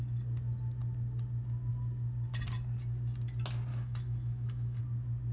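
A few small, sharp clicks and clinks of cable connectors being unplugged from a dental scanner's main circuit board, over a steady low hum.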